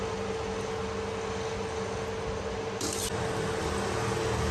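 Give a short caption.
A wooden spatula and a metal spoon scrape and knock against a nonstick pan while tossing rice noodles.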